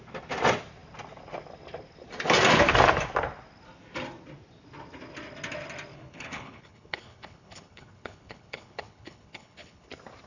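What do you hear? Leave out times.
Stones knocking against each other and against a steel wheelbarrow as they are handled and loaded.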